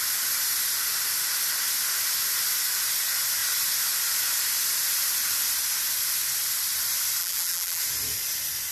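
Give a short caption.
Steam locomotive standing with steam jetting from its open cylinder cocks on both sides, a continuous loud hiss over a low steady hum.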